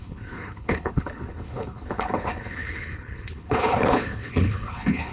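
Penetrating fluid being applied from an aerosol can with a straw: scattered clicks and knocks of the can being handled, with short spray hisses, the loudest a brief burst about three and a half seconds in.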